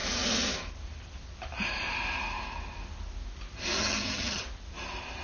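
A woman's slow, audible breathing: three long breaths of hiss in and out, the last one the strongest, as part of a guided breathing exercise.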